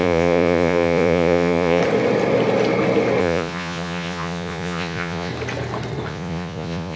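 High-flame wok burner and jjajang sauce sizzling in a steel wok give a loud steady rush that drops off sharply about three and a half seconds in. Afterwards the ladle scrapes and clicks against the wok over a steady low hum.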